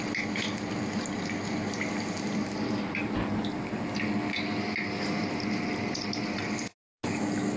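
Battered cauliflower nuggets sizzling in a shallow pan of hot frying oil, with scattered small pops and crackles. The sound cuts out briefly about six and a half seconds in.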